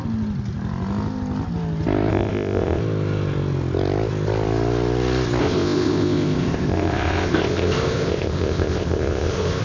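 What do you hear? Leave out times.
Small dirt bike engine revving up and down over and over.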